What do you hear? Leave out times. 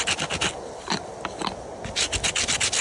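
A knife blade scraping along a strip of green tree bark laid on a wooden stump, stripping off the outer bark to get at the inner-bark fibres.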